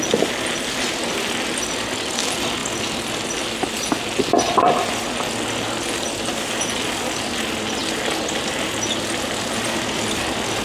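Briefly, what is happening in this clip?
Riding noise of a bicycle heard from a chest-mounted camera: a steady rush of wind and tyre noise, with scattered light rattles and clicks.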